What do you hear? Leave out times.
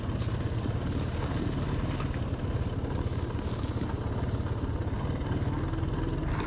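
Honda three-wheeler's single-cylinder engine running steadily at low speed while riding over a rough wooded trail.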